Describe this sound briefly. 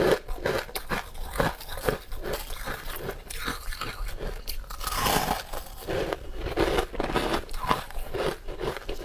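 Close-miked biting and chewing of crunchy frozen purple shaved ice, a dense run of crisp crunches and crackles one after another.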